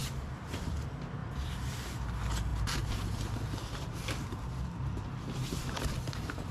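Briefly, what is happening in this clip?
Rustling and scattered soft knocks of fabric and boxes being handled and moved, over a steady low rumble.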